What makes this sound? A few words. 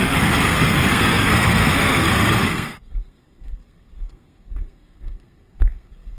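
outboard motor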